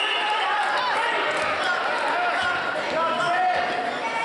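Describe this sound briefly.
Basketball bouncing on a gym's hardwood floor during a youth game, amid overlapping shouts and chatter from players and spectators.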